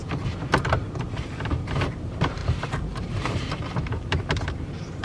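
Irregular light clicks and rattles of a car's plastic centre console trim and its wiring connectors being handled and pushed into place.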